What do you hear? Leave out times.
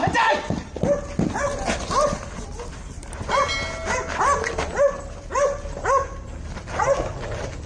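Belgian Malinois barking during bite-sleeve protection training.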